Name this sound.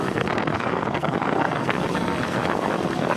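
motorcycle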